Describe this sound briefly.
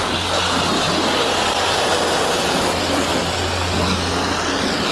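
Water spraying steadily from a hose's fire-hose-style nozzle onto a car's painted hood and sheeting off, rinsing the paint. A steady low hum runs underneath.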